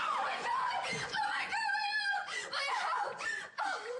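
Studio audience laughing throughout, with a woman's high, held cry cutting through about halfway in.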